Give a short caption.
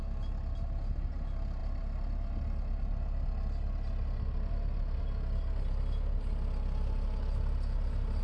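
Farm tractor's diesel engine running steadily under load as it drives a rotary tiller through wet mud.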